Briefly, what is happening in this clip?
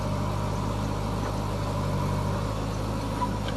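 Diesel engine of a JCB 3DX backhoe loader running steadily.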